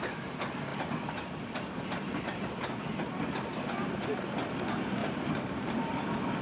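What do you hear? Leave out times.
WD Austerity 0-6-0 saddle tank steam locomotive working a goods train.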